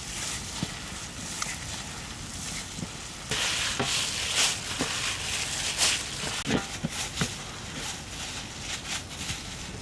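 Plastic-gloved hands mixing and squeezing mashed potato stuffing on a steel plate: wet squishing and crinkling of the gloves, with a few sharp clicks.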